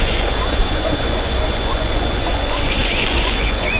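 Outdoor riverbank ambience: scattered short bird chirps over a steady low rumble of wind on the microphone.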